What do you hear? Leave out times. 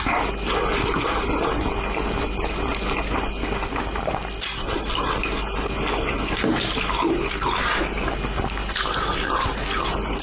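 Packed crushed ice being bitten, squeezed and handled, with many small crackles and clicks and water dripping into a metal pot.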